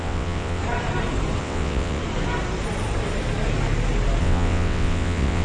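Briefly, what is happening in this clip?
Street traffic with a minibus engine running close by.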